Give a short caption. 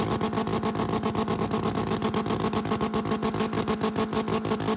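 A small front-wheel-drive hatchback's engine revving hard through a burnout, its pitch swelling and sagging as the spinning front tyre slips.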